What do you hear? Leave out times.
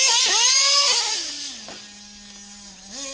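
A nitro-fuelled RC truck's small glow engine revving hard up and down as the truck is driven.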